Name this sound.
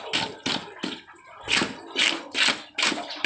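fish scaling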